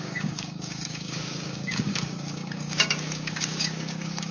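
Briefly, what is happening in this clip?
A bicycle rattling over a cracked, potholed road with gravel, giving many short clicks and crackles, over a steady low hum.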